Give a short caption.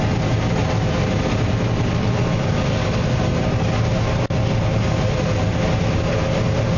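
John Deere 9610 combine harvesting soybeans, heard from inside the cab: engine and threshing machinery running steadily under load, a constant low drone with a steady mid-pitched tone above it.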